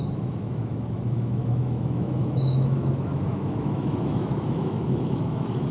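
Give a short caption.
Street traffic, with cars and motorbikes running past and a steady low rumble throughout.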